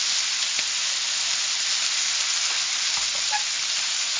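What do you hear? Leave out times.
Diced lamb sizzling steadily in a hot nonstick frying pan as it is stirred with wooden chopsticks.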